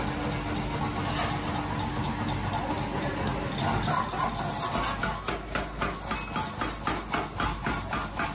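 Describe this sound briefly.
Mechanical power hammer running on its belt-driven electric motor, a steady mechanical hum.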